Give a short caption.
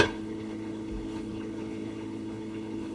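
Warm water trickling from a ceramic pitcher into masa harina as a hand mixes it into dough, over a steady low hum.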